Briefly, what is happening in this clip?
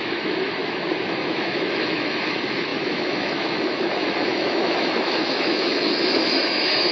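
Boeing 787-8 Dreamliner's jet engines at takeoff thrust during the takeoff roll: a steady jet roar that grows louder as the airliner approaches.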